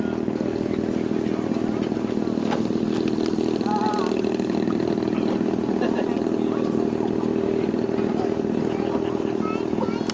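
Engine of a radio-controlled aerobatic model plane running steadily in flight, a continuous drone with little change in pitch.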